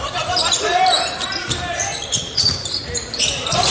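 Basketball being dribbled on a hardwood court, with repeated thuds and short high sneaker squeaks, over faint arena voices.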